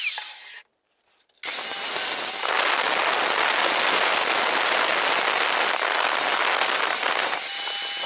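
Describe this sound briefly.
Angle grinder cutting through a steel hand-saw blade, a harsh grinding hiss with a whine that dips and recovers as the disc bites. It runs in long stretches broken by three or four short silences.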